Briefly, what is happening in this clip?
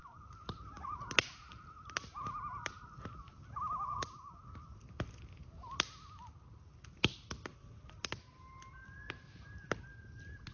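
Wood campfire crackling with sharp, irregular pops.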